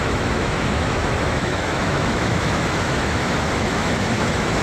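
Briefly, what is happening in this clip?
Steady rushing of wind and surf on an open beach, a loud, even noise with no breaks.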